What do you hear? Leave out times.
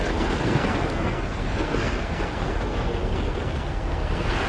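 Waves washing against rocks and wind on the microphone, with the drag of a Shimano Twin Power XD 4000HG spinning reel paying out line as a strong fish runs against it.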